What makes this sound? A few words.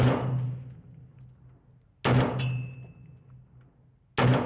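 rifle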